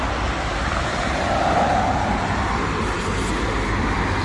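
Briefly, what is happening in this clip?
Street traffic: a passing vehicle swells and fades over a steady low rumble.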